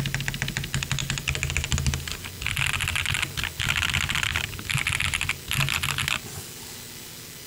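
Typing on a KBDFans Tiger80 Lite mechanical keyboard with stock Gateron Irene switches, a polycarbonate plate, no foam and ABS keycaps: a quick run of keystroke clicks, then four louder bursts of fast typing, stopping about six seconds in.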